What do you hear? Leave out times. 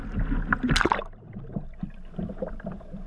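Water sloshing and bumping around a capsized sea kayak's bow, heard underwater through an action camera's housing, with a few sharp knocks as the paddler climbs back into the cockpit.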